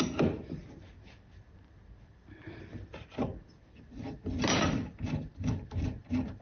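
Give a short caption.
Steel spanner working the 13 mm wiper-arm nut loose on a 1972 Karmann Ghia: metal clicks and scraping.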